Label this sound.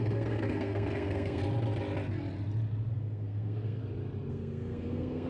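car engine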